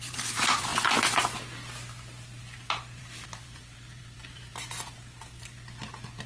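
Foil retort pouch crinkling as it is tipped and squeezed, emptying sliced pears into a metal ration tray, with a sharp tap about two and a half seconds in and a few light ticks after.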